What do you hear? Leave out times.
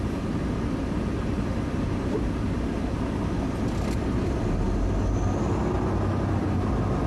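Volvo VNL860 semi truck running in city traffic, heard from inside the cab as a steady low engine and road rumble.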